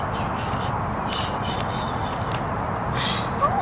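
Padded nunchucks swung through the air, making a few faint swishes over steady outdoor background noise. A child's voice rises and falls near the end.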